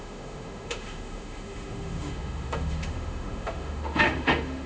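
Pancake batter being poured and scraped from a metal mixing bowl into a frying pan warming over a low gas flame, with a light sizzle and a few soft clicks. About four seconds in come two sharp clinks of the bowl in quick succession, under a low steady hum.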